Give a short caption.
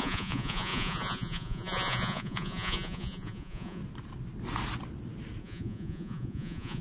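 Coarse cooking salt pouring from a plastic bag onto beef in a plastic tray.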